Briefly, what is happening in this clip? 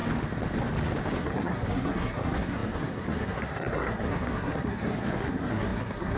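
Wind buffeting the microphone over the steady low hum of a small motorboat's engine, heard from aboard the boat while it runs.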